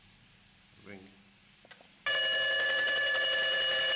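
A school bell gong, rung manually from an automatic school bell controller, sounds a loud, steady tone with several overtones. It starts about halfway through, just after a short click from the button press.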